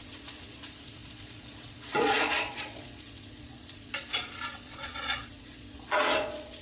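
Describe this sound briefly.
Ribeye steaks and broccoli sizzling on a Blackstone flat-top griddle. A metal spatula knocks and scrapes against the steel cooktop about a dozen times.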